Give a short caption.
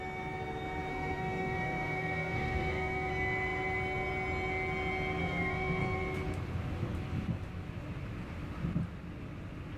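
Hamburg U-Bahn DT4 metro train heard from inside the car as it runs along the track.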